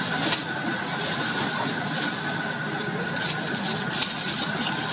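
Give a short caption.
Steady outdoor background of hiss and hum with a constant high tone, broken by scattered light crackles and rustles.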